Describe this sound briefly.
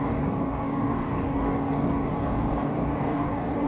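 Homemade rail speeder under way on the track, its small engine running steadily at an even pitch.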